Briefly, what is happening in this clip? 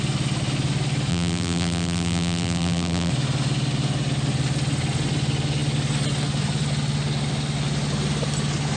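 A Sadler 26 sailing yacht's inboard diesel engine running steadily while motorsailing, a constant low hum over the rush of wind and water.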